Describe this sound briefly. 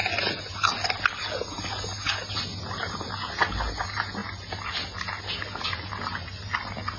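A pit bull-type dog chewing food and smacking its lips and tongue, a run of short, irregular wet clicks and smacks.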